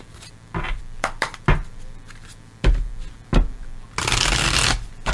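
Tarot deck being shuffled by hand: a string of sharp card clicks and taps as the cards are gathered and cut, then a dense rustle of cards sliding against each other for most of a second near the end.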